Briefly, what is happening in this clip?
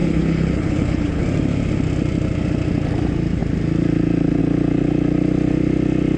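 Dirt bike engine running under way, loud and continuous, its note stepping up and down several times with the throttle.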